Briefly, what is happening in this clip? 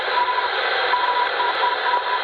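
Morse code from a 6-metre beacon, probably YV5OK on 50.076 MHz, received through a transverter and an HR2510 radio: a keyed tone over steady receiver hiss.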